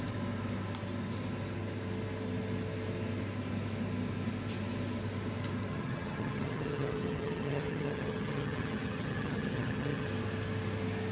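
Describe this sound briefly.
Drum coffee roaster running: a steady motor and fan hum with beans tumbling in the drum.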